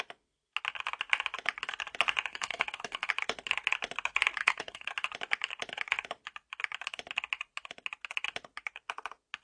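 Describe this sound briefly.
Fast, continuous typing on a KBD67 Lite R3 mechanical keyboard with lubed NK Cream linear switches and lubed Durock screw-in stabilizers, broken by a few brief pauses. The case is modded with case foam and two layers of tape, which gives it a super thocky sound.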